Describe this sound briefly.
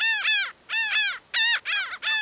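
Laughing gull calls.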